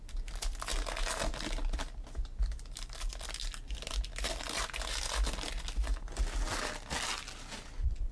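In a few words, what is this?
card pack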